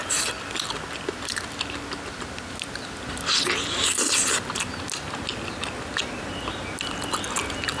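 Close-up eating sounds of a person biting and chewing soft braised spicy lamb trotter meat off the bone: wet smacks and sharp little clicks of lips and teeth, with a louder bite and tear about four seconds in.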